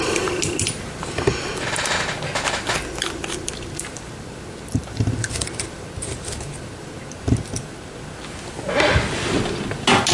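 Scattered small clicks and taps of nail-art tools and gel polish bottles being handled and set down on a desk, with a couple of brief louder rustles near the end.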